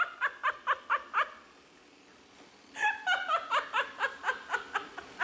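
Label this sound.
balloon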